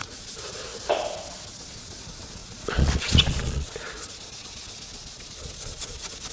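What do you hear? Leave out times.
Grey non-woven abrasive scuff pad rubbed by a gloved hand over a car's painted body panel in quick strokes. It is matting the old paint, breaking up the sanding scratches so the new paint will key.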